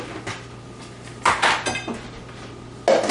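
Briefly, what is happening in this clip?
Kitchen cupboard doors and dishes handled during kitchen clean-up: a string of knocks, clacks and clattering, with a steady low hum underneath.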